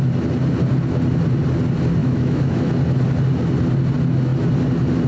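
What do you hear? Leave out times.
ATR 42-600's turboprop engines and propellers running steadily on the ground, heard inside the cabin as a steady low drone with a strong hum.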